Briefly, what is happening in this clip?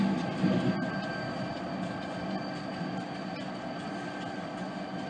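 New England Central freight train of autorack cars rolling along the rails.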